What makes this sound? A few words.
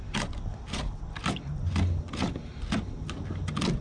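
fish knife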